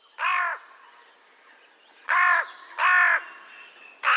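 A crow cawing four times, the caws spaced unevenly, the last one longer and louder.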